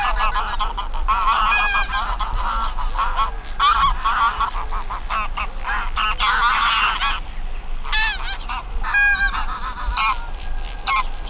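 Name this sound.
goose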